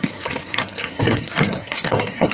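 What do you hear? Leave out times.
Wooden spoon knocking and scraping against a glass mixing bowl while flour is stirred into liquid.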